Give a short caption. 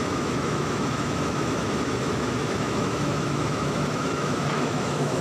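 Industrial banana washing machine running: water jets hissing onto bunches of bananas, over the steady drone of its pumps and conveyor motors, with a constant whine near the top.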